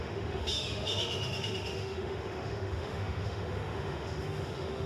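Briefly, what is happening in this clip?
Steady mechanical rumble with a constant low hum.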